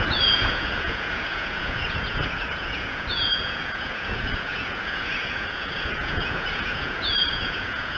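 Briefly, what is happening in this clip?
Wind and rain on an outdoor nest-cam microphone: a steady rushing noise that swells in gusts, with low rumbling buffets.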